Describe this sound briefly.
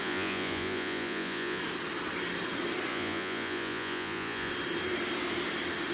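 Carpet-cleaning extraction machine's vacuum motor running steadily, a constant rushing whine with a faint hum beneath it.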